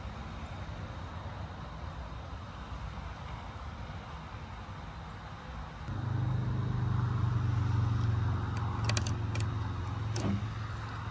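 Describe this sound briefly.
Road-vehicle engine and traffic noise over a steady rushing background.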